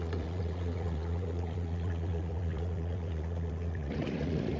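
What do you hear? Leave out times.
Low, steady motor hum from a kayak moving at constant speed, with water swishing along the hull.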